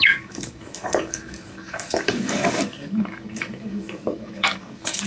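Pet budgerigar giving one short, sharply falling chirp about a quarter second in, amid soft clicks and scrapes of a spoon in a plastic container.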